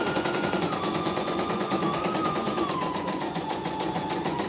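CNY computerized embroidery machine stitching a design. The needle runs in a fast, even ticking of about nine or ten stitches a second over a motor whine that steps up and down in pitch a few times.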